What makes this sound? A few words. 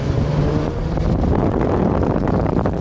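motorcycle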